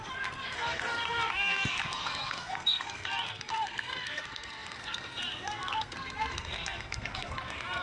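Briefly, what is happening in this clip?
Indistinct voices of players and spectators calling and shouting across an open field, many short overlapping calls with no clear words.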